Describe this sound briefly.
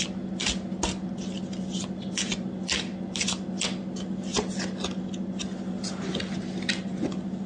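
Oracle cards being shuffled by hand: quiet, irregular card clicks and slaps over a faint steady hum.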